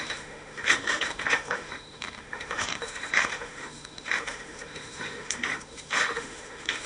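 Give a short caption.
A round plastic cat toy clicking and rattling irregularly as a cat paws at it.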